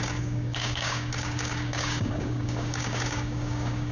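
Light, irregular clicks and short hisses over a steady low hum, with one sharper click a little over two seconds in.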